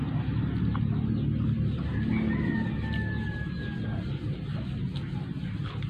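A rooster crowing once in the background, one drawn-out, slightly falling call of about two seconds starting a little past one and a half seconds in, over soft mouth clicks of chewing strawberries and a steady low hum.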